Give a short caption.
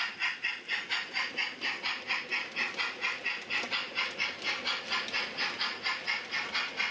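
Steam locomotive chuffing from a moving sound-fitted model steam locomotive.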